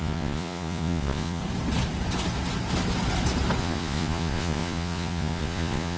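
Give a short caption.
A GSRTC AC luxury coach on the move: steady engine and road rumble with a low drone, plus light scattered rattles.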